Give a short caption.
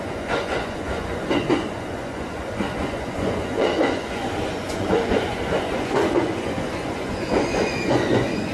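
JR East E231-series electric commuter train running, heard from inside its leading car.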